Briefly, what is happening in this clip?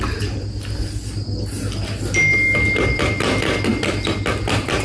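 Metal forks clinking and scraping on ceramic plates as noodles are eaten.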